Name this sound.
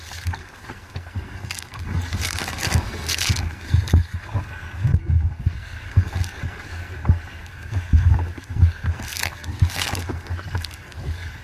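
kayak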